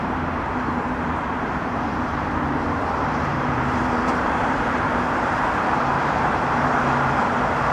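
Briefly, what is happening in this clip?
Distant multi-lane highway traffic: tyres and engines blend into a steady, even hiss-like wash.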